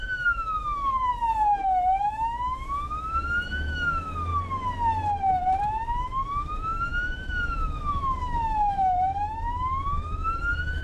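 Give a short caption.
Vehicle siren on a slow wail.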